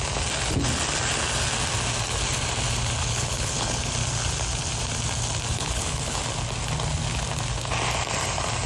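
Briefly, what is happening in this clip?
Chicken inasal sizzling on a grill over charcoal: a steady hiss with scattered pops and crackles.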